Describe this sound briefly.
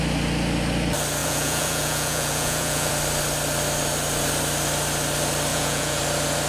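Wood-Mizer LT40 band sawmill running steadily under load as its bandsaw blade cuts through a large pecan log, the engine's hum under the hiss of the cut.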